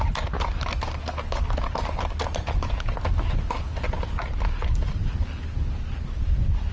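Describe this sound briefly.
Hoofbeats of a bay racking horse moving off under saddle on a gravel drive, a quick, steady run of sharp clip-clops.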